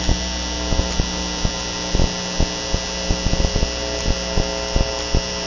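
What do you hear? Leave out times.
Steady electrical mains hum in the audio feed, made of several tones held at once, with frequent short faint crackles scattered through it.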